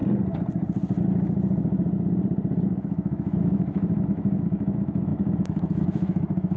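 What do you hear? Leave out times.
Keeway Cafe Racer 152's single-cylinder engine running through an Akrapovic full exhaust system with its dB killer fitted, pulling away and riding.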